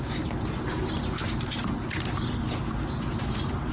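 Scattered light footsteps and scuffs, with a few faint bird chirps over a low steady background hum.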